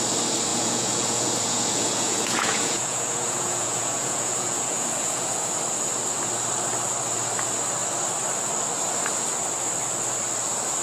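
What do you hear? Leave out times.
Steady, high-pitched chorus of insects.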